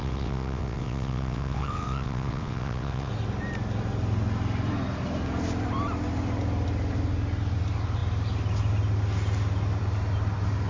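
A few brief, faint mews from 3–4-week-old kittens over a steady low hum.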